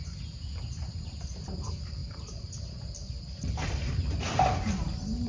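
Insects buzzing steadily with short high chirps over them, a stretch of rustling or handling noise about three and a half seconds in, and a sharp click near the end.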